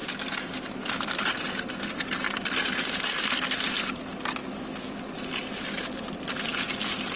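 Aluminium foil wrapper crinkling and crackling as it is unwrapped from a breakfast sandwich, over a steady low hum.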